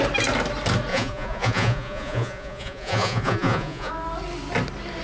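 Irregular clicks, knocks and clatter of a circuit board being handled and fitted back into a UPS casing.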